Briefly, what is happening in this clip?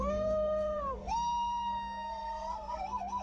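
Steady low drone of a ship's engines running at sea.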